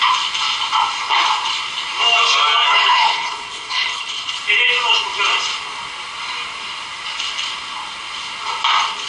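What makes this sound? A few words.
voices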